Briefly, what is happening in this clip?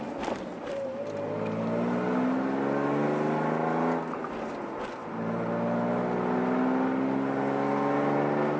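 A BMW E46's engine, heard from inside the cabin, accelerating through the gears: the revs climb in three long pulls with a drop at each gear change between them.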